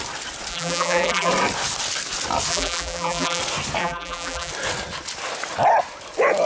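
Pig dogs barking at a caught feral pig that squeals, with several loud calls, the loudest near the end, over rustling and crashing through dry scrub and leaf litter.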